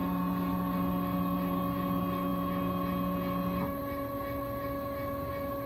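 CNC router running, its spindle and drive motors giving a steady whine made of several tones. The lowest tone drops out about three and a half seconds in.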